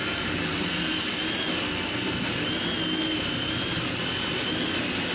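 A sportfishing boat's engines running steadily under a continuous rush of noise, with a thin wavering whine high above.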